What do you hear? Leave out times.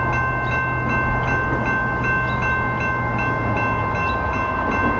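A railroad grade-crossing bell rings steadily.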